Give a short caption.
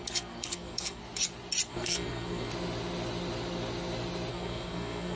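A metal hand tool scraping along a freshly quenched steel knife blade on the anvil, in about fifteen short, quick strokes in two runs.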